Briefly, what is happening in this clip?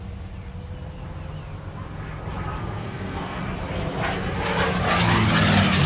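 A propeller aeroplane flying past.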